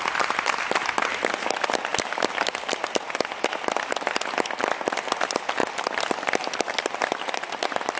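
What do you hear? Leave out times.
Concert audience applauding.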